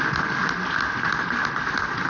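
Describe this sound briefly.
A group of people applauding: steady clapping from many hands, with individual sharp claps standing out.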